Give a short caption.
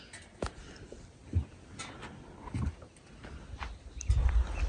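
Near quiet, with a few faint clicks and soft knocks.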